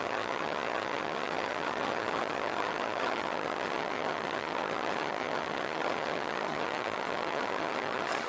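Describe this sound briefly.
Hatchet chopping into a fallen tree trunk.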